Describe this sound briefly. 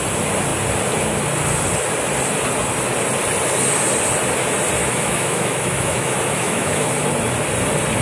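Batter-coated banana fritters deep-frying in a large wok of hot oil: a steady, unbroken sizzle.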